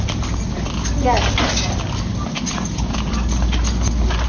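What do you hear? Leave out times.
Footsteps knocking on a hard store floor over a steady low hum.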